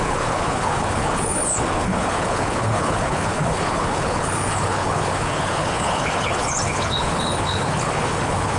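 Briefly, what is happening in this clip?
Small birds calling.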